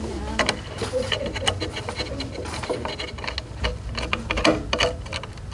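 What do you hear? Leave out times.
Light, irregular clicks and taps of a screw and washer being driven into the plastic housing of a quilting frame's thread stand, with small plastic and metal parts being handled.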